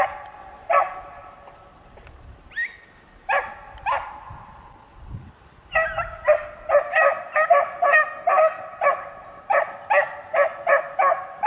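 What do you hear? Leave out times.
Beagles baying while trailing a rabbit's scent.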